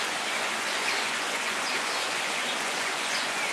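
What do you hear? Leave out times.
Steady rush of a shallow stream running over rocks, with short high bird trills now and then.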